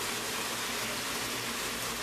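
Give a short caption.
Steady rush of running water, with a constant low hum beneath it.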